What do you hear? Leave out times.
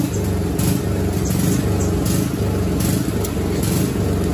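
Yamaha WR 155's single-cylinder four-stroke engine running at a steady idle. The idle stays too high even after the throttle position sensor was set to zero.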